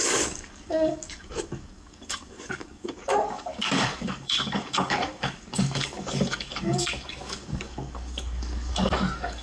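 Slurping ramen noodles and chewing, close to the microphone, with scattered light clicks. There is a loud slurp at the very start and further short bursts through the rest.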